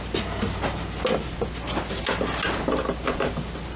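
Hands working at a chassis bolt under a Zenith Trans-Oceanic radio's cabinet: about ten light clicks and scrapes, two sharper clicks a little over a second in and about two and a half seconds in.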